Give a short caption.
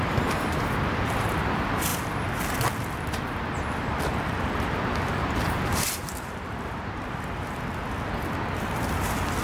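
Steady, loud outdoor rumble of road traffic, with a few sharp knocks.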